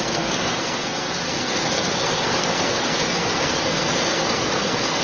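Matsuura CUBLEX-42 CNC mill-turn machine cutting a solid metal billet: a steady hiss of spraying coolant over the hum and whine of the spindle and cutter.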